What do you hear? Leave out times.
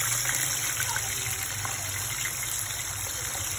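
Chicken pieces cooking in oil in a pot on a gas burner.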